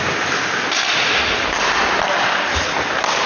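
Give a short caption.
Ice hockey play on the rink.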